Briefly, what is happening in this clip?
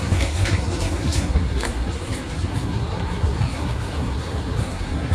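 Pomeranians eating: wet chewing and licking, with many small irregular clicks and smacks from their mouths, including lapping from a small metal bowl.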